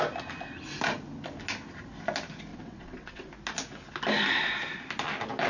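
Irregular sharp clicks and taps of packaging being pried at to work a tiny skincare sample jar loose, with a longer scrape about four and a half seconds in.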